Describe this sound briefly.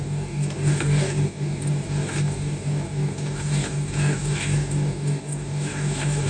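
Spoon stirring a liquid cornstarch mixture in a plastic bowl, faint scraping and clicking against the bowl's sides.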